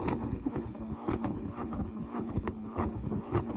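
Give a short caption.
Car engines fitted with exhaust flamer kits, revving with sharp exhaust bangs as the flamer ignites unburnt fuel in the exhaust.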